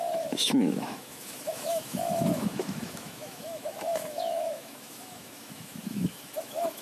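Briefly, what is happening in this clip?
Spotted doves (tekukur) cooing over and over, short soft notes in repeated phrases.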